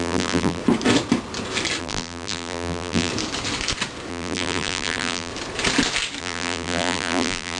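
Hands picking at and peeling packing tape off a cardboard box: irregular scratching, small clicks and tearing of tape and cardboard, busiest in the second half.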